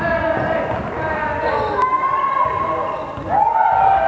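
A basketball being dribbled on a sports-hall floor, with players' voices calling out in the hall.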